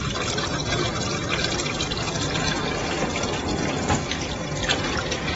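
Tap water running steadily into a stainless steel sink partly full of water, with a couple of small splashes about four and five seconds in as plastic tubing is rinsed under the stream.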